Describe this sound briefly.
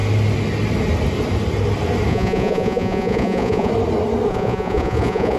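Freight train's loaded container wagons rolling past on the rails in a steady, continuous rumble of wheels, with high squealing tones coming and going.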